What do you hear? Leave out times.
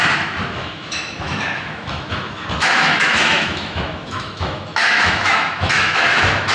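Irregular knocks and clanks of galvanized metal studs being worked into place in a partition frame by hand, about seven strikes.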